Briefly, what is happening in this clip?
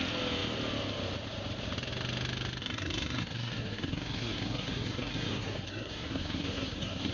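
Single-cylinder ATV engine running while riding a trail.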